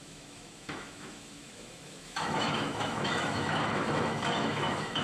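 A metal ladle clanking and scraping against a wok in a quick, irregular rhythm as vegetables are stir-fried over a gas flame, with a loud sizzle underneath. It starts about two and a half seconds in, after a single light knock about a second in.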